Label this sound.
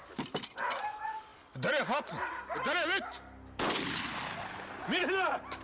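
dog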